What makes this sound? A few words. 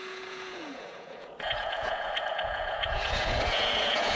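RC excavator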